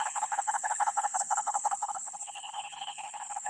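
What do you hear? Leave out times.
White-breasted waterhens (ruak-ruak) calling: long bouts of rapid, pulsing croaks.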